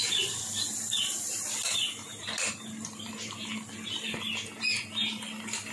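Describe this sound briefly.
Pancake batter sizzling and crackling in hot oil in a frying pan.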